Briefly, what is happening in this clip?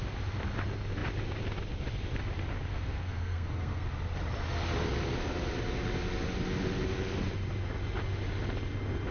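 Wind rushing over the microphone of a camera on a moving vehicle, over the steady low hum of its engine and tyres on the road.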